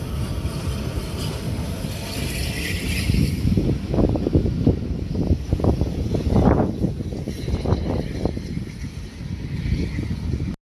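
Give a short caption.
Bulleid light pacific steam locomotive 34070 approaching and passing with its train of coaches, heard through heavy wind buffeting on the microphone.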